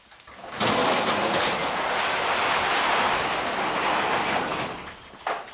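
Sectional overhead garage door rolling up in its tracks, a loud rattling run of about four seconds that starts just under a second in and fades about five seconds in.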